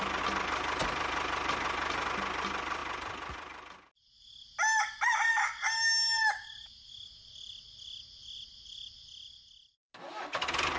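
A steady motor noise with a low hum, from the toy mini tractor, runs for about four seconds and cuts off. After a short gap a rooster crows twice, a short crow and then a longer held one, over a steady high chirring. The motor noise starts again near the end.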